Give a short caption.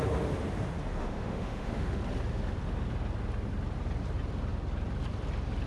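Boat engine running with a steady low rumble.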